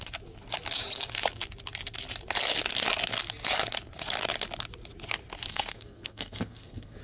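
Foil wrapper of a Fleer Showcase hockey card pack being torn open and crinkled. The tearing is loudest about two and a half to three and a half seconds in and is followed by lighter rustling clicks as the cards are handled.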